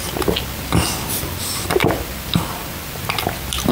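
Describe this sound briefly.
A person taking a sip of ale and swallowing: a string of faint, irregular gulps and wet mouth clicks.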